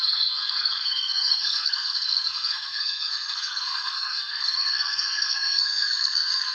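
Airbus A320-232 on its landing flare, its IAE V2500 turbofans and airflow heard as a steady hissing rush with a faint whine and almost no low rumble.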